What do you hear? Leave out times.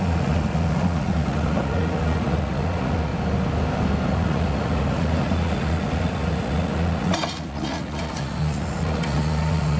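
Cat 226B skid steer loader's diesel engine running as the machine drives and turns.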